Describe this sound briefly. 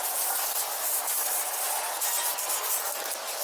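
Masking tape being pulled off the roll, torn and pressed onto a cast-iron cylinder head.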